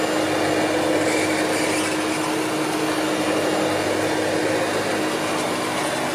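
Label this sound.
vacuum cleaner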